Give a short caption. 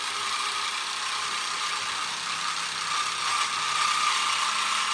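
Small cordless reciprocating saw cutting through metal angle stock: a steady rasping of the blade with a high metallic whine over it.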